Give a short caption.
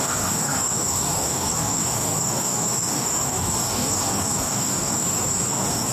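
Insects singing in a steady, high-pitched chorus.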